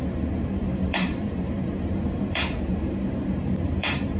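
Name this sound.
metronome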